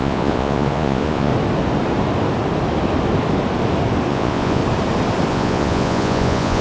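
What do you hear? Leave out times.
Rushing river current over rocks and a white-water riffle.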